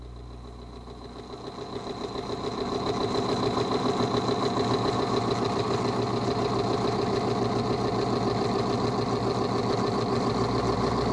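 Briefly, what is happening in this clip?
Timken extreme-pressure test machine running: its electric motor spins a steel test bearing against its race in an oil bath treated with Petron Plus while pressure is applied through the lever arm. The sound is a fast, even mechanical rattle with a thin high whine.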